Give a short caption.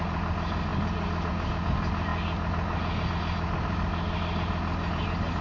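Tractor engine idling with a steady, deep, even hum.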